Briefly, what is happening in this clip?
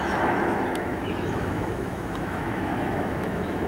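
Boeing 737-800 jet on final approach passing low overhead.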